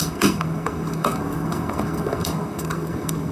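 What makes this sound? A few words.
fiber connector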